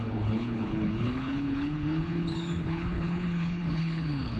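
Modified off-road 4x4's engine revving up hard and held at high revs, then dropping back near the end.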